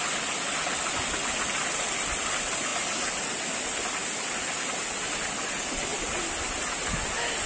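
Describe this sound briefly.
Mountain stream running over rocks: a steady rush of water. A steady high-pitched hiss sits above it.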